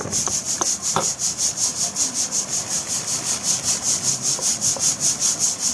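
Raw rice grains hissing and rattling in a perforated stainless-steel sieve, shaken back and forth about six or seven times a second. The broken grains sift through the holes into a plastic tub. The shaking stops about five and a half seconds in.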